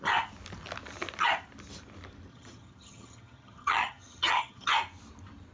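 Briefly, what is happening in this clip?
English bulldog barking.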